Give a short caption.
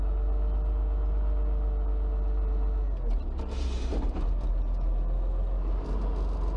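Front loader's diesel engine running hard while the hydraulics raise the boom and bucket.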